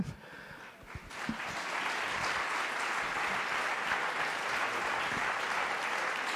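Audience applauding: the clapping swells in about a second in and then holds steady.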